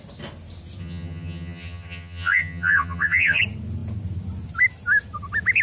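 White-rumped shama singing two whistled phrases, one about two and a half seconds in and one near the end. Each starts with a few clear notes and climbs into a quick run of higher notes. A low steady hum runs underneath.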